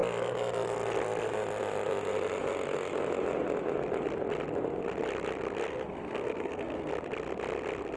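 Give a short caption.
A car engine revving up as it accelerates.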